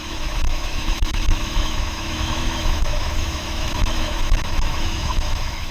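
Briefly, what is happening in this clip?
Aprilia Tuareg 660's parallel-twin engine running at low speed over a rough dirt lane, over a heavy low rumble.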